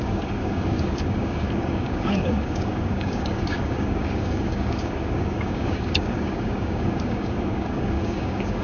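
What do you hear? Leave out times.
Steady low rumble inside a car's cabin from the idling engine.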